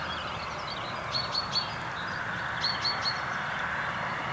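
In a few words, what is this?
bird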